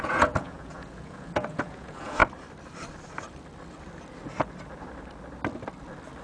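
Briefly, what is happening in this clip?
Antique French mantel clock striking on its bell.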